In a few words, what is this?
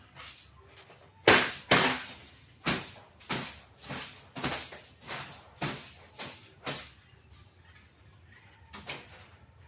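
bedsheet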